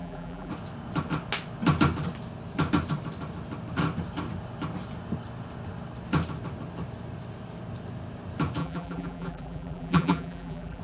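Irregular bursts of light clicks and taps as a thin toy stick is knocked about by a cat pawing at it, over a steady low hum.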